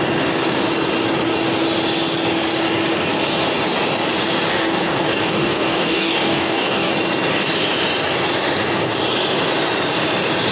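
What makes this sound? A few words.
jet engine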